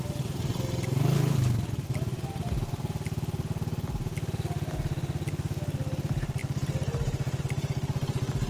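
Honda commuter motorcycle's single-cylinder engine running steadily at cruising speed along a dirt track, heard from the rider's seat. It swells briefly about one and a half seconds in, with a few low thumps later on.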